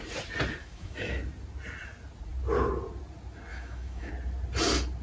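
A man's faint breathing, a few soft breaths with one louder breath near the end, as he recovers from high-intensity exercise.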